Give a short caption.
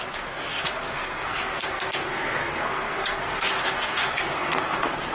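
Paper towel crackling and tearing as budgerigars nibble at it with their beaks.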